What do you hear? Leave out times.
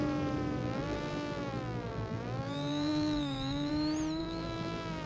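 FPV quadcopter's electric motors whining, the pitch rising and falling smoothly as the throttle changes through the flight.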